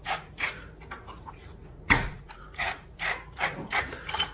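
Hand-twisted pepper mill grinding black pepper in short rasping strokes, about three a second, with a single louder knock about two seconds in.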